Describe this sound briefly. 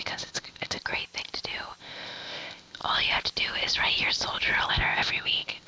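A person whispering in phrases, with short pauses between them.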